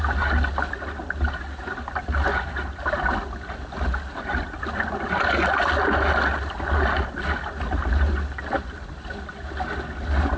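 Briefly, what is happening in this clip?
Water splashing and rushing against the bow of a small wooden sailing dinghy under way in a chop, with wind rumbling on the microphone. The sound comes in uneven surges.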